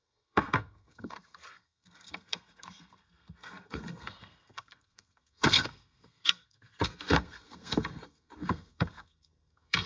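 Knocks, clunks and clicks of an M1 Garand rifle's parts being handled and worked apart during disassembly. The knocks are scattered at first and come close together in the second half, about a dozen in all.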